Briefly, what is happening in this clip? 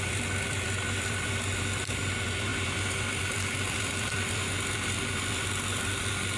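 Steady hum of a phone-screen separating machine.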